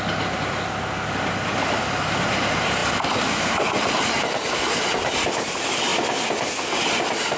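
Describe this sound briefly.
KiHa 75 diesel railcar's engine running steadily as the train approaches.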